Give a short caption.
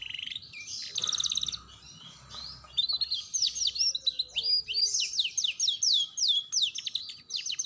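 Yellow domestic canary singing: long phrases of fast trills and chirps, broken by a few short pauses.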